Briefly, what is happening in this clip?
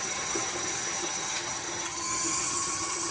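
KitchenAid Classic stand mixer's motor running with its paddle, creaming a cream-cheese cheesecake batter as eggs go in, with a steady whine.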